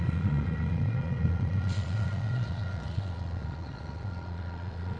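Low, steady rumble of an approaching Union Pacific train, with faint steady tones above it and a brief hiss about two seconds in.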